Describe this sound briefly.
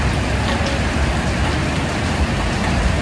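Steady hiss of light rain with scattered drips.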